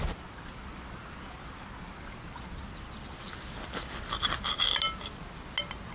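Steak knife and fork cutting a steak on a stoneware plate: scraping and clinks of the cutlery on the plate about three and a half to four and a half seconds in, then one sharp clink about a second later. A short burst of noise right at the start.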